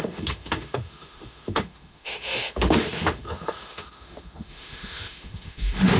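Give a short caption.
Irregular knocks, clatters and scraping from hands-on fitting work.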